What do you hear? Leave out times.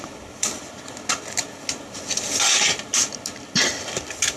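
Hands unpacking a set of Staedtler pencils from their case.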